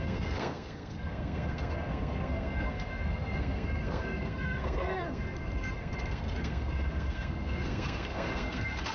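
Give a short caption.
Freight train cars rolling past at close range: a heavy low rumble with scattered clicks of the wheels over the rail joints and a steady high whine running through it.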